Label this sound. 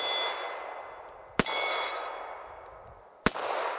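revolver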